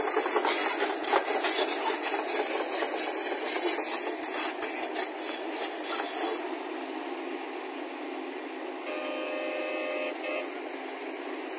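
JCB crawler excavator's diesel engine running under load and its steel tracks clattering as it drives along, growing gradually quieter as it moves off. A brief steady tone sounds near nine and a half seconds in.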